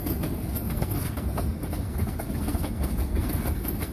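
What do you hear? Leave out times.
Freight cars (gondolas, tank cars and a covered hopper) rolling past on steel wheels: a steady loud rumble with clickety-clack as the wheels cross the rail joints.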